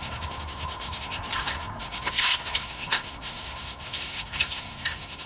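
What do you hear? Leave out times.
Aerosol spray-paint can hissing in long bursts with brief pauses as paint is sprayed onto cast-iron vise parts. A few sharp knocks and clicks from handling.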